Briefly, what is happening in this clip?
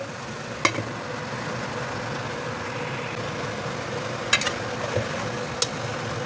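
Cubed meat sizzling steadily as it fries in a pan, over a constant hum. A few sharp clicks and scrapes of a wooden spatula against the pan are spread through the sound.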